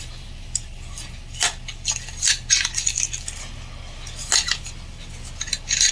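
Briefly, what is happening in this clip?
Cleaning rod with two cloth patches being worked back and forth through a Walther CCP pistol's barrel to swab out leftover residue. It makes faint scraping rubs, with scattered light clicks and taps of the rod and hands against the pistol, over a steady low hum.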